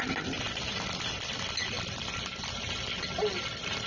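Cooking fat sizzling as it melts in a hot pan, a steady hiss, with two sharp spoon clicks against the pan just after the start.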